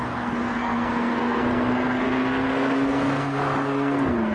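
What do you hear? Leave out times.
Supercar engines revving hard as the cars accelerate past one after another, the engine note climbing in pitch through the gears several times with sudden drops at the shifts.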